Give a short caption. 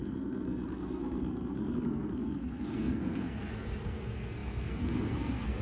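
RC scale crawler truck's electric motor and geared drivetrain whining as it is driven over obstacles, the pitch rising and falling with the throttle.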